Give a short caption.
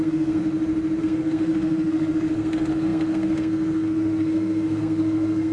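Cabin noise of a Boeing 777-200 airliner taxiing, its engines at idle: a loud, steady hum over a low rumble.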